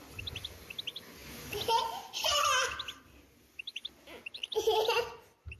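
Caged European goldfinch singing: a run of short high chirps, broken by two louder bursts of twittering about two seconds and five seconds in.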